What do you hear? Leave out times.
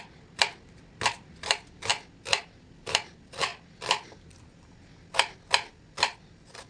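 A kitchen knife slicing through an onion and striking a glass cutting board with each cut.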